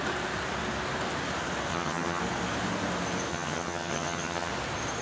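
HO scale model passenger train rolling along the track: a steady rolling noise of its wheels on the rails that stops abruptly at the end.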